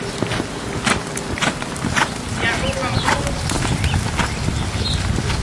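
Hoofbeats of a reining horse, irregular sharp strikes spaced a fraction of a second apart, over a steady low rumble. A brief voice is heard about two and a half seconds in.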